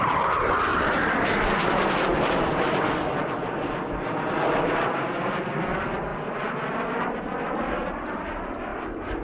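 Jet noise from a Northrop F-5E Tiger II's twin General Electric J85 turbojets as it flies past. It is loudest at the start, with a falling sweep in pitch, and slowly fades as the jet moves away.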